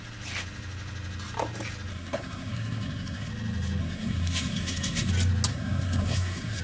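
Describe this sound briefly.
Clatter of plates and cutlery.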